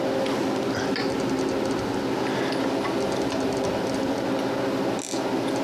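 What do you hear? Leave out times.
Small scattered clicks and ticks of fingers handling a brass lamp socket while loosening the wire from its terminal screw.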